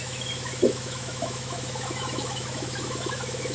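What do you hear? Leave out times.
Diesel-driven bandsaw mill running steadily with a constant hum.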